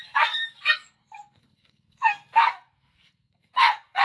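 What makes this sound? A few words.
dog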